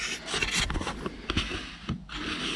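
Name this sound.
handling noise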